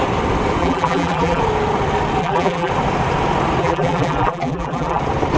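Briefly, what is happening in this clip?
A 270 cc four-stroke kart engine running under load, its note rising and falling with throttle through the corners and dipping briefly a few times as the driver lifts off.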